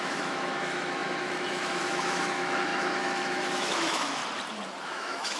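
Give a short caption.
The tug Denza Tugger's engine running hard under load as it tows a grounded sixty-foot schooner off the beach on a towline.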